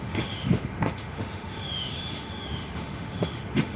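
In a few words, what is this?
footsteps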